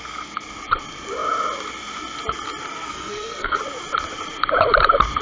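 Muffled underwater noise picked up by a camera in a waterproof housing on a drifting fluke rig: a steady hum with scattered knocks, and a cluster of louder clattering knocks about five seconds in.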